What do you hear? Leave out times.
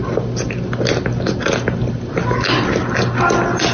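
A person chewing a peanut protein nut bar with mouth closed, faint irregular crunching clicks.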